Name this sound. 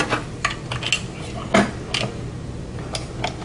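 pencil sharpener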